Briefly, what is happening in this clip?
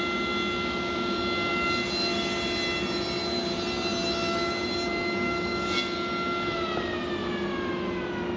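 Table saw running with a steady whine while crosscutting pine door rails to length.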